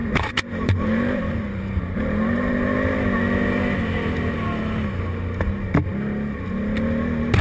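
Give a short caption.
Can-Am Renegade 800 ATV's V-twin engine revving up and falling back again and again as it is ridden over a rough trail, with several sharp knocks along the way.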